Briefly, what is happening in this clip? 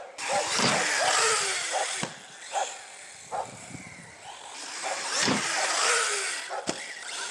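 Arrma Typhon 6S RC truggy driving hard over dirt, geared down on a 12-tooth pinion, its brushless motor and tyres swelling loud as it accelerates and passes, with short knocks and scrapes from bumps in between.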